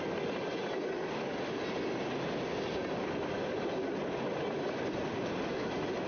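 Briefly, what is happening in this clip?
Empty coal hopper cars of a freight train rolling past: a loud, steady rumble and clatter of steel wheels on the rails.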